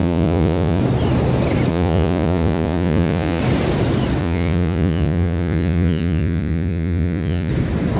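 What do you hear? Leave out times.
Ocean surf breaking and washing up the beach in a steady rush, with wind buffeting the microphone.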